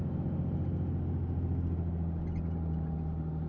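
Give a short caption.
Road vehicle driving, heard from inside the cabin: a steady low engine hum with road noise.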